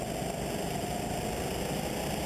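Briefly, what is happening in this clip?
Kart engine running hard, heard from on board, its pitch rising and falling again and again through the laps.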